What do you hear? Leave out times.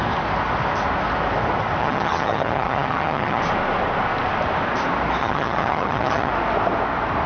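Steady road traffic from cars crossing a highway bridge: a constant hum of tyres with no break.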